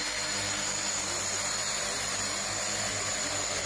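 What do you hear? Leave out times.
Multirotor agricultural spraying drone hovering close by: its propellers make a steady whirring drone with a thin high whine on top.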